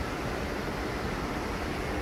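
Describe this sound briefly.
Container ship's engine room at sea: the main diesel engine and surrounding machinery running in a loud, steady din.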